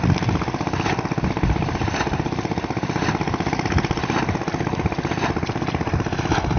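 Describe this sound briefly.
An engine running steadily with an unchanging drone.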